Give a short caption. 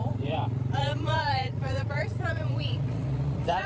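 ATV engine running at a steady pitch while the riders talk over it.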